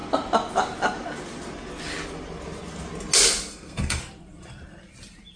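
A door being worked: a few clicks, a brief loud swish, then a dull thud as it swings shut.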